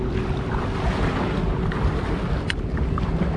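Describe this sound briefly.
Wind rumbling on the microphone over small waves lapping in shallow water.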